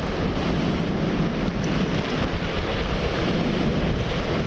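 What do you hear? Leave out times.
Small sea waves lapping at the shore, with steady wind rumbling on the microphone: a loud, unbroken rush of noise.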